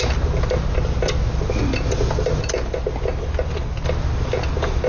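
Ratchet wrench clicking in short, irregular runs as the bolts holding the oil pump cover on a shovelhead engine are backed out, over a low steady hum.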